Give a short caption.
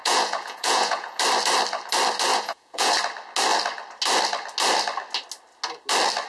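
AR-15 rifle (JP Gladiator) fired semi-automatically in quick strings of shots, dozens in all, with short pauses between strings; each shot echoes under the roofed firing line.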